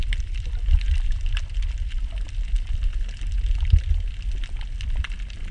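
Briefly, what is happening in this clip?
Underwater sound picked up by a camera in a waterproof housing: a churning low rumble of water moving around the housing, with a faint hiss and a scattered crackle of small clicks.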